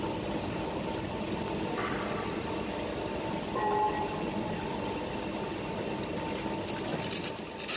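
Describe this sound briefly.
Uzay 420 band saw cutting through a thick steel pipe, its motor running steadily with coolant pouring over the blade.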